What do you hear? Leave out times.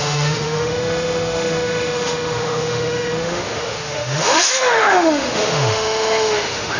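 Lexus LFA's V10 idling in neutral.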